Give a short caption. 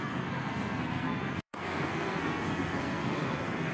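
Steady city road traffic noise, cars driving past.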